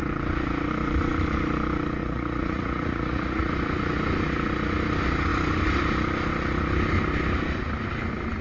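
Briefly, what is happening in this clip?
Husqvarna SM610S single-cylinder motorcycle engine running under way on a gravel track, with rumble and clatter from the ride.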